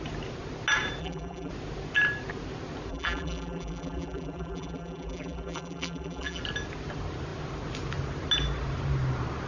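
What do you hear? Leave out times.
Several sharp glass clinks, each with a short ring.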